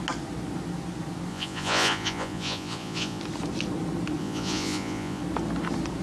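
A sharp click, then a short rustling crunch about one and a half seconds in and a few faint ticks, over a steady low hum.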